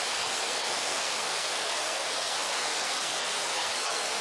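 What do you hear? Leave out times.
Steady, even rush of the Brooks River's flowing water.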